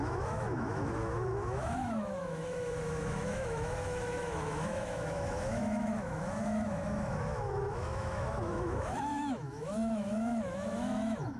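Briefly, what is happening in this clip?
Brushless motors and 5-inch three-blade propellers of an FPV racing quadcopter (ImpulseRC Reverb, Mr. Steele Silk V2 motors), picked up by its onboard camera. The whine swoops up and down in pitch with the throttle.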